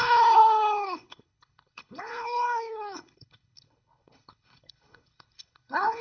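Domestic cat meowing three times with pauses between. Each meow is long and drawn out, rising at the start and sagging in pitch at the end. The first is the longest and loudest.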